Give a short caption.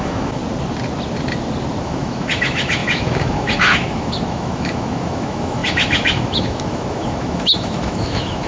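Small songbirds calling at a seed feeder: sharp single chip notes and several short, rapid chattering series.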